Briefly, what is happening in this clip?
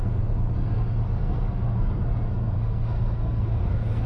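Heavy truck's diesel engine running steadily, heard from inside the cab, under a loud hiss of rain and wet-road tyre noise.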